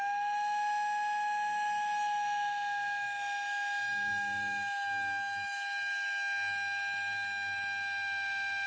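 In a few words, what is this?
fire siren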